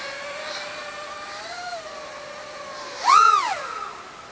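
Eachine Wizard X220S racing quadcopter's brushless motors and propellers whining steadily on a 5S battery. About three seconds in, a loud burst of throttle sends the whine swooping sharply up in pitch and back down within half a second.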